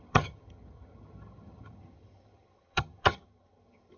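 Hammer striking a chisel, chopping a hinge mortise into a wooden window frame: two pairs of sharp blows, one pair right at the start and another about three seconds in.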